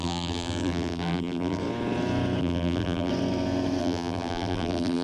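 Small RC car engines running, a steady idle with short revs that swing up and down in pitch several times.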